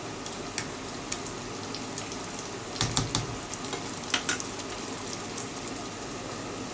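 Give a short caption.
A pan of squash in coconut milk simmering with a steady bubbling hiss, while a plastic slotted spatula stirs it and clicks against the pan.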